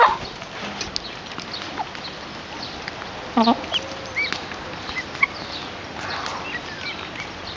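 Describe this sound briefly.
Small flock of young guineafowl and hens feeding, with soft scattered calls and chirps. Sharp taps are scattered throughout.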